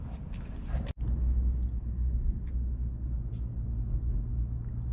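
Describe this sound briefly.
Low, steady rumble of passing road traffic.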